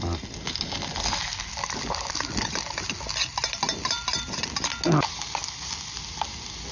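Diced onions sizzling in a hot steel pot on a portable gas-canister camping stove, with a steel spoon stirring and clicking against the pot.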